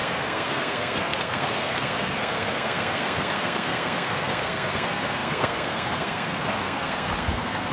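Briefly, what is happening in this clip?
Whitewater rapids rushing over boulders: a steady, even wash of water noise. A few faint footfalls on the dirt trail tick through it now and then.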